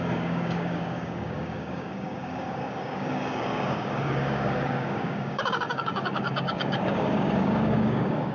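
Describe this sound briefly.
Continuous low, wavering hum of motor traffic.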